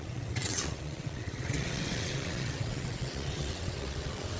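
City street traffic: a motor vehicle passing, over a steady low rumble, with a brief hiss about half a second in.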